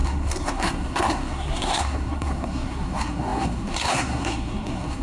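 Textile motorcycle jacket's front fastenings being worked by hand: a few short, crackling rips and scrapes with small clicks and fabric rustle between them, the loudest about a second in, at two seconds and at four seconds. A low steady hum sits underneath and fades out about halfway through.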